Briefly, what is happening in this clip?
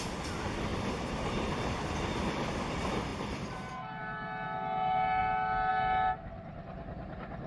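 An Indian Railways WDG 3A diesel locomotive hauling a container train passes close by, its engine and the wagons' wheels rumbling steadily.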